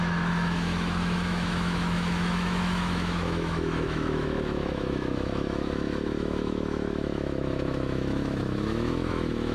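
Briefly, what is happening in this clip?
Honda Big Red's air-cooled engine running hard under load while churning through deep mud.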